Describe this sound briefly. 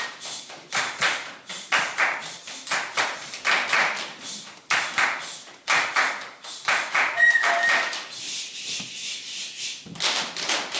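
Drum band performing body percussion without instruments.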